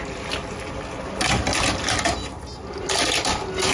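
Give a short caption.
Dongjuk surf clams clinking and clattering against each other and against the metal pan and mesh strainer as they are stirred and scooped out of boiling water, in repeated bursts of sharp clicks.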